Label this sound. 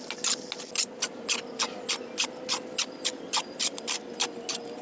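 angle grinder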